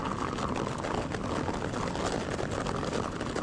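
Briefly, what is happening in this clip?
Mountain bike rolling downhill over snow: a steady rushing noise from the tyres, full of small crackles.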